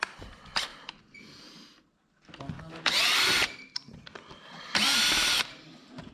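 Cordless drill-driver running in two short bursts about two seconds apart, backing screws out of a cover plate on a Lombardini diesel engine, with light metal clicks of handling before the first burst.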